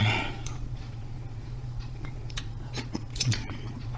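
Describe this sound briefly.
Small clicks and cracks of boiled crab shell being picked apart by hand close to a microphone.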